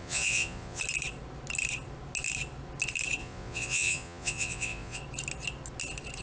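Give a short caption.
Long nail-ring tips tapping on a ceramic mug, each tap giving a short, high ring.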